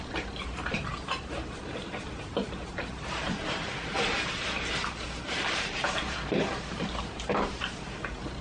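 Close-up mouth sounds of chewing a Hot Cheeto-coated fried pickle with ranch: soft, wet chewing with scattered small clicks, and two sharper smacks about six and a half and seven and a half seconds in. The oven-baked coating has not got the crunch she wanted.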